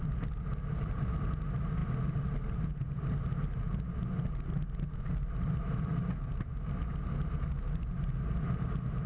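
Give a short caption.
Railroad motor speeder running steadily along the track: a constant low engine drone with its wheels rolling on the rails and a faint steady whine above.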